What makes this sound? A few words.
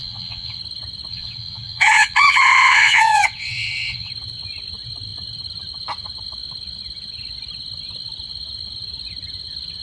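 rooster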